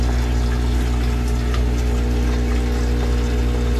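Aquarium equipment running: a steady low electric hum with water bubbling from an air stone.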